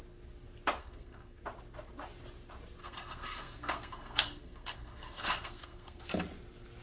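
Scattered light clicks and knocks from hands handling paper and plastic game pieces, with a duller knock about six seconds in, over a steady low room hum.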